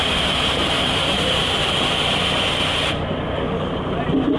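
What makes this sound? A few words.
bus air brakes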